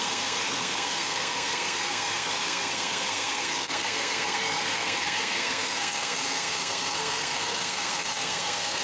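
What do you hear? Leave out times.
Band sawmill blade cutting lengthwise through a teak log, a steady rasping saw noise.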